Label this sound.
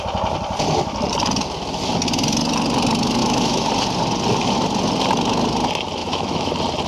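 small engine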